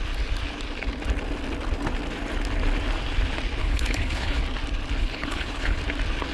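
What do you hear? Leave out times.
Mountain bike rolling over a loose desert dirt-and-gravel trail: steady tyre crunch and small rattles, with low wind rumble on the microphone.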